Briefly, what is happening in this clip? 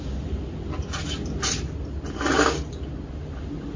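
A person eating buckwheat noodles.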